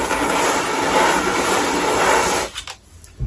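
Hot steam iron's soleplate rubbed in circular motions over table salt spread on newspaper, the salt working as an abrasive to scour off limescale: a steady scraping that stops suddenly about two and a half seconds in as the iron is lifted.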